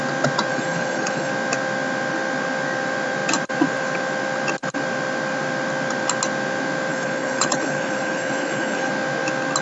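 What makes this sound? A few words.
computer mouse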